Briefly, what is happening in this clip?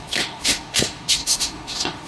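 A deck of Romance Angel oracle cards being shuffled by hand.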